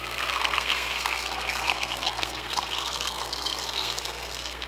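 White vinegar pouring in a steady stream from a plastic gallon jug into a plastic tub, splashing onto a rusty steel hammerhead as the tub fills.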